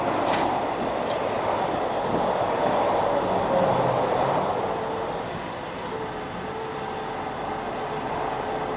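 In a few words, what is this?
road traffic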